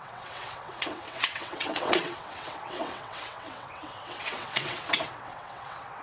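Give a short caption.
Scattered metallic knocks, clicks and clunks as parts are handled inside a stainless steel chicken-plucker drum lined with rubber fingers.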